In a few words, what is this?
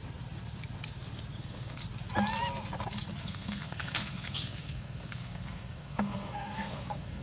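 monkey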